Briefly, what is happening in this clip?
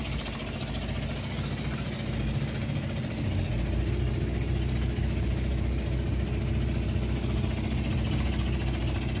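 Fishing boat's inboard engine running steadily.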